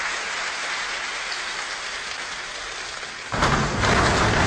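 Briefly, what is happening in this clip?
A large choir imitating a rainstorm with body percussion: a steady patter of hand clapping and slapping.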